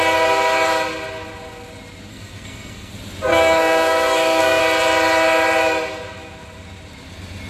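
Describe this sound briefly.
Norfolk Southern freight locomotive's multi-chime air horn sounding four blasts, long, long, short, long: the standard grade-crossing signal.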